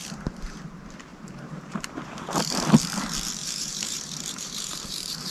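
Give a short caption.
Fly reel's click-and-pawl drag ratcheting as the spool turns.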